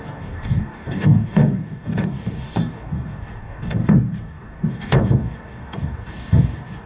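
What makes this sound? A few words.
boat hull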